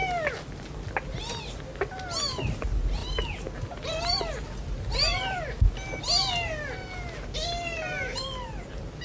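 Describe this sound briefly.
Very young kitten mewing.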